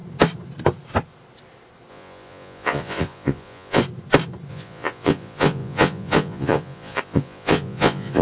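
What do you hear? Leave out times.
Hard knocks of a hand pounding on a wooden board laid over a small printed part, forcing a very tight-fitting piece in by brute force. A few scattered blows come first.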